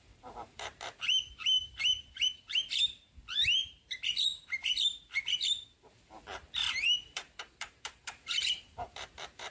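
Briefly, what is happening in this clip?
Javan myna chattering in rapid runs of short, quickly sweeping squeaky notes, with brief pauses between bursts.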